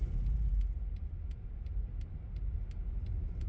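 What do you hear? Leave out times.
Steady low rumble of road and wind noise inside a vehicle's cabin while driving through a dust storm.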